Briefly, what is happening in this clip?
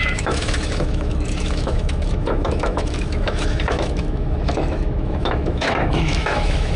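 Steel tow chain and hooks clinking and rattling in repeated short metallic knocks while the chain is handled around the burned truck's frame, over a steady low engine hum.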